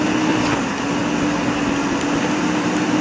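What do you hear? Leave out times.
JCB 3DX backhoe loader's diesel engine running steadily as the digging arm works, with scattered sharp cracks and clicks.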